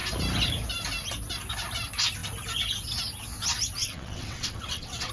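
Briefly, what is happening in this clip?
A mixed flock of aviary birds, finches and Bourke's parakeets, chirping continually: many short high calls overlapping, with a sharp click now and then.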